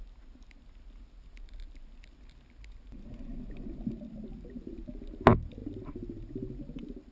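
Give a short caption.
Underwater sound picked up through a GoPro's housing: low rumbling and gurgling of water moving around the camera.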